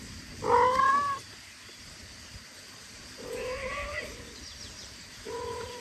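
Kitten mewing three times: a loud cry about half a second in, then two softer calls around three and a half and five and a half seconds in.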